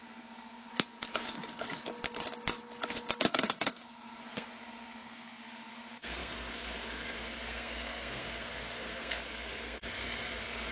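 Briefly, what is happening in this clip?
Goat meat sizzling steadily in an open stainless steel pressure cooker pot.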